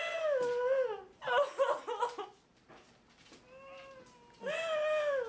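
A woman crying hard: two long, high wailing sobs, one at the start and one near the end, with gasping, broken sobs between them.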